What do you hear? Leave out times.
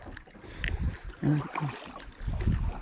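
Water slapping against a small boat's hull.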